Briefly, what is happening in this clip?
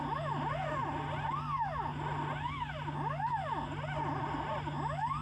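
Stepper motors of a CNC pen plotter whining in repeated rising-and-falling sweeps as the pen head speeds up and slows down along each PCB track segment, often two or more sweeps overlapping, over a steady low hum.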